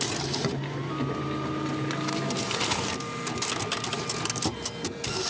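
Office copier running a print job: a steady mechanical whir with rapid clicking and a thin steady whine that starts about a second in and stops shortly before the end.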